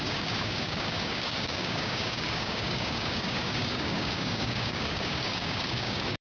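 A steady, rain-like hiss that cuts off abruptly near the end.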